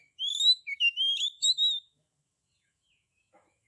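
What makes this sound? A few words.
magpie-robin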